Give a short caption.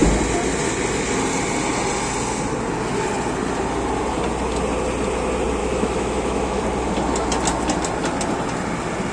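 Komatsu mini excavator's diesel engine running steadily under hydraulic load while it digs earth and loads it into a dumper truck, with a few sharp knocks from the bucket and falling earth and rocks.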